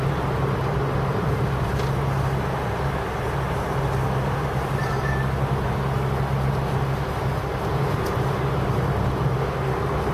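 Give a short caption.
Cabin noise inside a Corsa B 1.2 16V cruising on a motorway: the engine's steady drone with tyre and road noise.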